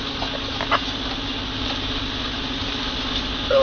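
Four-wheel-drive vehicle's engine running with a steady drone while driving slowly along a rough dirt trail. A few light knocks or rattles come in the first second.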